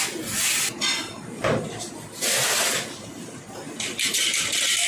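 Cookware and utensils being handled on a kitchen counter: a few short rustling, clattering rushes, with a busier run of quick clatters in the last second or so.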